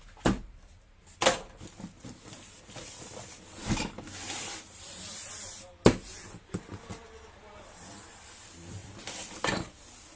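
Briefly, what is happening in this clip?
A cardboard carton being handled and opened on a metal worktop: scattered knocks and bumps of the box and the parts on it, with tearing of the taped cardboard lid and crinkling of the packaging.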